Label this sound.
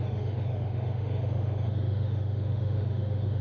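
explosion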